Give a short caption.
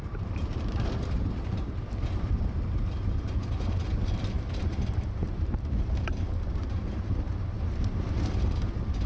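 Wind buffeting the microphone and road rumble from a moving open-sided sightseeing cart: a steady, loud low rumble with a hiss of passing air.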